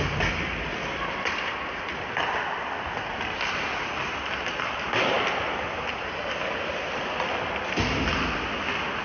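Ice hockey play: steady rink noise with skates scraping on the ice, broken every second or so by sharp clicks and knocks of sticks on the puck.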